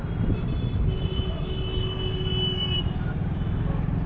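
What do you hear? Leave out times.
Steady low rumble of a moving vehicle and street traffic.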